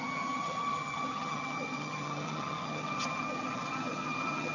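Fire engine siren heard from inside the cab, holding one long, steady high wail after a slow rise. It sounds over the truck's engine and road rumble.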